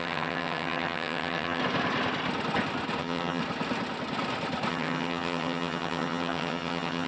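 Small engine running steadily, with rapid, even firing pulses.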